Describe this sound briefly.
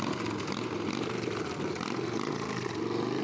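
Cruiser motorcycle engine running at low speed and revving lightly as the bike is ridden slowly through a course.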